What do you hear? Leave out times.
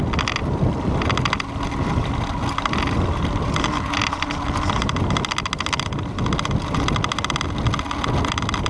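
Bicycle rolling along a paved path.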